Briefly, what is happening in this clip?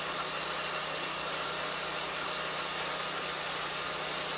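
Lucas swingblade sawmill's engine running steadily at an even pitch.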